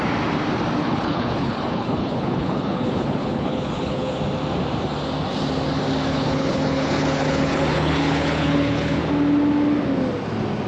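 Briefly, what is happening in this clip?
Steady road and wind noise of a car driving at highway speed.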